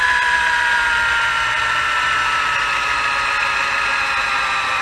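Cordless drill boring through a distributor housing to open its clogged vent holes, running in one continuous whine. The pitch sinks slowly as its battery dies.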